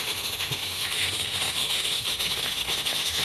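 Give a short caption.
Toy RC off-road crawler driving over dirt: its small electric motor and gears whir steadily while the tyres crackle over dry leaves and twigs.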